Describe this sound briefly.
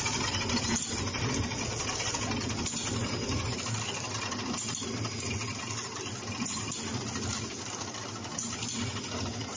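Vertical form-fill-seal packing machines running: steady mechanical clatter.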